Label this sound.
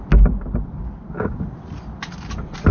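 handling noise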